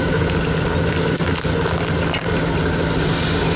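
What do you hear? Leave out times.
Hot water poured onto coffee grounds in a paper-filter dripper, a soft liquid trickle, with small crackles from a wood fire.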